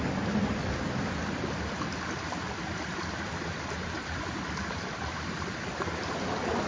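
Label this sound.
creek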